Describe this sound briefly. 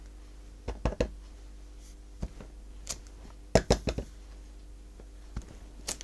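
Clear stamp on an acrylic block being handled and pressed onto paper: a dozen or so scattered light clicks and knocks of the block against the paper and desk.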